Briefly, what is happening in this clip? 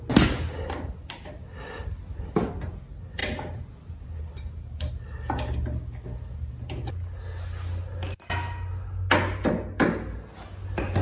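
Scattered light metallic clicks and knocks from a motorcycle jack and hand tools being worked.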